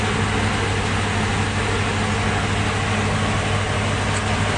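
Powercity marine diesel generator running steadily at about 1,500 rpm under electrical load, a continuous low engine hum.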